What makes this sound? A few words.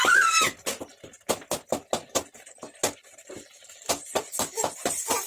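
spoon and pan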